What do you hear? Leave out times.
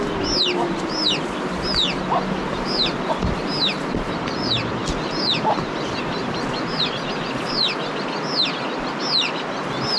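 Domestic chickens.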